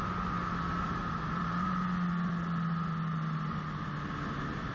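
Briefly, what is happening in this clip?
Motorcycle engine running under way, with steady wind and tyre noise. Its pitch falls and rises as the bike slows and accelerates through the bends.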